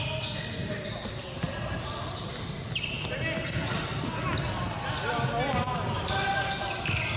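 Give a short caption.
A basketball bouncing repeatedly on a wooden gym floor, mixed with players' indistinct shouts and calls, echoing in a large sports hall.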